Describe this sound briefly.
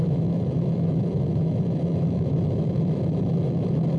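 Harsh noise: a loud, dense, unchanging wall of distorted noise with a heavy low drone underneath.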